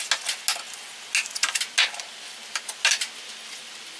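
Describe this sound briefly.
Small pieces of pallet-wood board being set down, shifted and knocked together on a wooden workbench.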